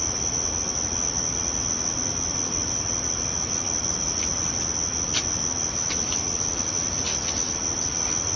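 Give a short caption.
A steady high-pitched tone held unbroken over a low hiss.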